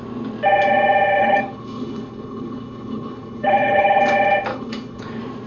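Telephone call ringing tone: two rings of about one second each, three seconds apart, each a steady chord of several pitches. It is the sign of an outgoing SIP call from the emergency interphone ringing through to the video phone before it is answered.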